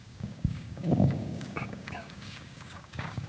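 A faint, distant voice speaking off-microphone, with a louder stretch about half a second in and a few soft knocks.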